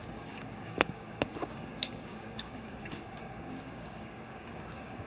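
Eating sounds: chewing and a few sharp clicks and taps of hands, food and plates, the loudest about a second in, over a steady low background noise.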